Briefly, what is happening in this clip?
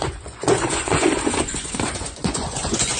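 Hoofbeats of a mustang running on the dirt footing of a round pen: a string of irregular thuds as the horse passes close by.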